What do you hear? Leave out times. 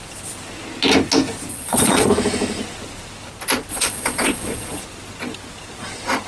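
Metal clattering and clinking as steel tools and a workpiece are handled, with no machine running.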